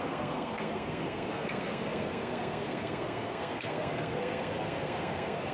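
Motorized flexible roller conveyor running steadily as a cardboard box rolls along its curved, extendable section, under the background din of an exhibition hall. A few light clicks come through, the sharpest about three and a half seconds in.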